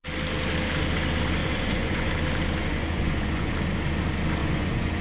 Sound effects > Other mechanisms, engines, machines
clip auto (21)
Auto, Avensis, Toyota